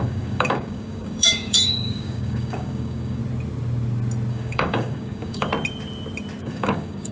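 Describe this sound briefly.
Wire whisk clinking against a stainless steel bowl as wet curds are scraped out of it: a dozen or so sharp, irregular clinks.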